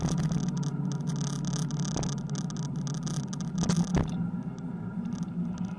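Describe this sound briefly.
Bicycle riding on asphalt, heard from a bike-mounted camera.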